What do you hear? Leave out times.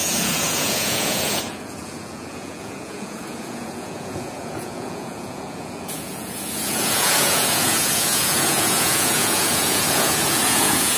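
A high-pressure car-wash wand sprays water onto a car's bodywork with a steady hissing rush.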